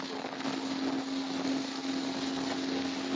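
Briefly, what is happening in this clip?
Motorboat engine running with a steady hum under loud wind on the microphone and water rushing past the hull.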